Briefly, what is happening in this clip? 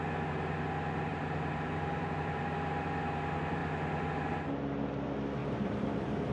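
Motorboat engine running steadily at speed, with rushing water and wind.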